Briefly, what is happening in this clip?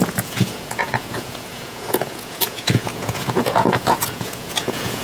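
T9 Torx screwdriver tip scratching away the paper label on a hard drive's metal cover and working the hidden screw beneath it.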